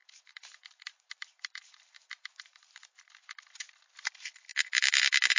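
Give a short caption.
Metal scraping and rasping against wood as a screwdriver shaft is worked into a hole in a wooden handle blank.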